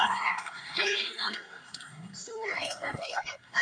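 Children shouting and calling out to each other while playing football, with a few short knocks in between.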